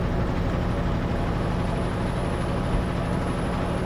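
Kenworth W900L semi truck driving at a steady speed: its engine drone and road noise, heard from inside the cab.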